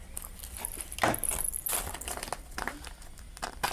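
Paper banknotes and a clear plastic cash envelope rustling and crinkling as cash is handled, with scattered small clicks and one sharp click about a second in.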